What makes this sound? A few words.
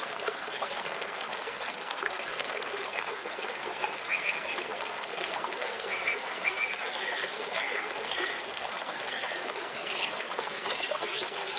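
sparrow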